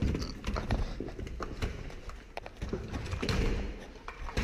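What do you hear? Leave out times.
Quick footsteps and thuds on a hard floor, with clicks and knocks of gear, as a player moves fast.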